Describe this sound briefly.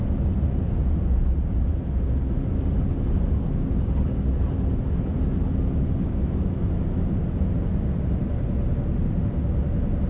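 Scania R580's V8 diesel engine running steadily under way, heard from inside the truck cab, mixed with tyre noise on the snow- and ice-packed road.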